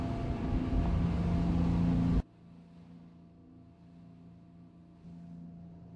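Small boat's engine running at speed with loud rushing wake water and wind for about three seconds, then a sudden cut to a much quieter, steady engine drone.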